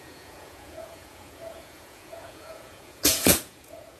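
An arrow shot from a traditional bow arriving and striking into the ground close by: a brief whoosh of flight, then one sharp thwack of impact about three and a half seconds in.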